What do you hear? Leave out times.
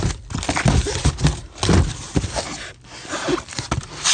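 Cardboard carton and packaging rustling and scraping as gloved hands dig through it.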